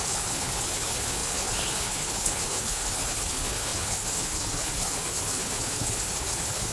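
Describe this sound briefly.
Heavy rain falling, a steady hiss.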